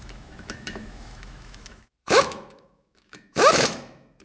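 Metal parts of a Kimray glycol pump handled and set together with light clicks, then two sharp zipping ratchet strokes about 1.3 s apart, each rising in pitch and fading quickly, as the discharge block's bolts are tightened onto the pump body.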